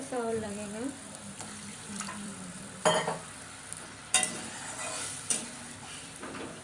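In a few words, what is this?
sizzling water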